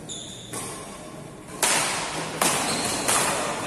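Badminton rackets striking a shuttlecock in a fast rally: a run of sharp hits, roughly one every three-quarters of a second, the loudest from about two seconds in.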